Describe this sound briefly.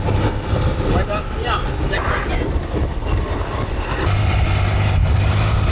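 Cummins-powered diesel Jeep heard from inside the cabin while driving uphill.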